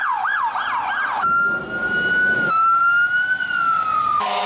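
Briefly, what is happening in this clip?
Fire truck sirens in a quick series of abruptly cut snippets.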